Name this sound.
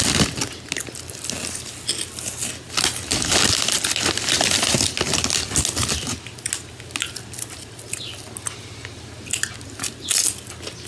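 snack bag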